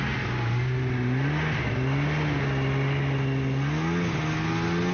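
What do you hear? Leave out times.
1983 Yamaha SS 440 snowmobile's two-stroke engine heard from on board at race pace.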